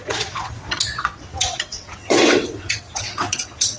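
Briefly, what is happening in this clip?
Eating sounds: chewing, with metal forks and spoons clicking and scraping on a ceramic plate in many short, irregular ticks.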